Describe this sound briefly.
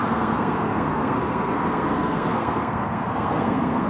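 Road traffic noise: a steady rush of passing vehicles that slowly fades.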